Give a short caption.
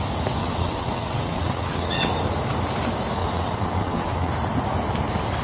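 Steady high-pitched insect drone in a rural yard.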